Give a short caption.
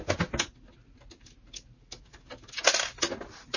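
Light clicks and taps of plastic and metal as a liquid cooler's radiator and fan assembly is handled and pushed flush into a PC case.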